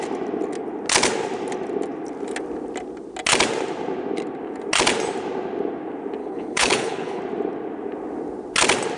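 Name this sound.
machine gun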